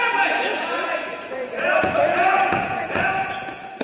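A basketball bouncing on a gym floor, a few sharp bounces, with voices calling out during play.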